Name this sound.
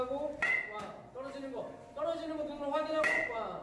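baseball bat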